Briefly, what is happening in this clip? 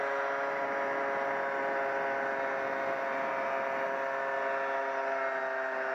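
Honda PA50II Hobbit moped's small two-stroke single-cylinder engine running at a steady speed under way.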